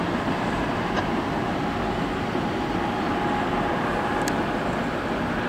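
Steady distant rumble of rail and steel-mill activity, with a faint steady tone through it and a short light tick about two-thirds of the way in.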